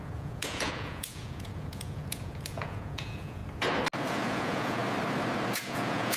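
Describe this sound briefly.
Sharp metallic clicks and clanks of metal parts and hand tools being handled on a steel workbench, about a dozen irregular knocks.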